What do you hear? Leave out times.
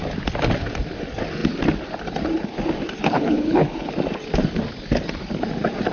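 Electric mountain bike, a Specialized Turbo Levo, descending a rough trail: tyres on dirt and rock, with the frame and chain rattling in a dense, irregular clatter over bumps and steps.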